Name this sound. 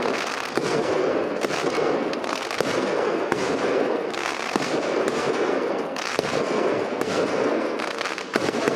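fireworks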